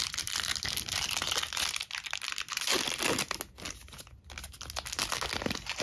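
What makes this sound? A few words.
foil wrapper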